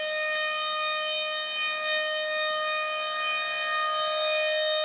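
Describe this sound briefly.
American Signal RM-130 rotating outdoor warning siren sounding a steady alert tone at one unchanging pitch for a tornado-siren test, swelling and fading slowly as its horn turns toward and away.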